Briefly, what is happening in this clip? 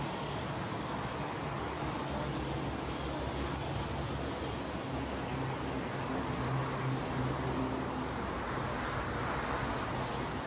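Traffic on a multi-lane toll highway: cars, trucks and buses passing in a continuous stream of tyre and engine noise, swelling a little now and then as vehicles go by.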